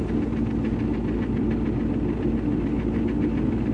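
Ford F-150 engine idling steadily, a low even hum heard from inside the cab.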